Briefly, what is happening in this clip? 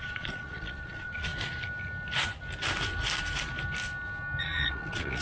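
Handheld metal-detecting pinpointer beeping as it is probed through loose soil in a dug hole.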